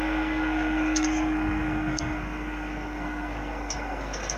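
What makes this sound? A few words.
barrier machine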